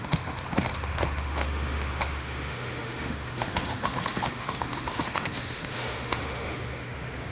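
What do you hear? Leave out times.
A ferret gnawing a round black lid.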